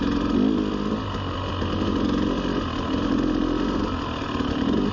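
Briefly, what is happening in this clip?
KTM 300 two-stroke enduro dirt bike engine running at low trail speed.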